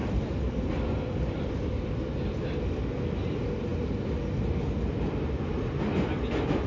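Em-501 metro train running through a tunnel, heard inside the car at its end door: a loud, steady rumble of wheels and running gear on the rails, with a constant whine underneath.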